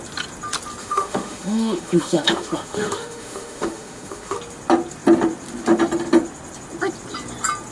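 Metal ladle stirring food in a wok, scraping and clinking against the pan in a run of short knocks, most of them coming close together about two-thirds of the way through.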